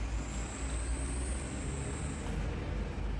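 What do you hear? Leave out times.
Food handled by hand on a steel tray: a lime half squeezed over rice, fingers dipped into gravy and mixing the food, with soft wet squishing and drips and a few light clinks.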